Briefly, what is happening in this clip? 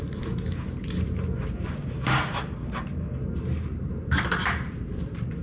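Hard plastic toy pieces clacking as they are handled and fitted together.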